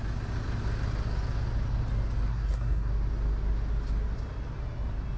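Steady motor-vehicle rumble with an even hiss, holding the same level throughout.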